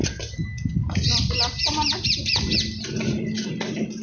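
A bird calling: a quick run of about eight repeated, downward-slurred high notes, a little over a second long, starting about a second in. Short scattered clicks and a faint steady hum lie underneath.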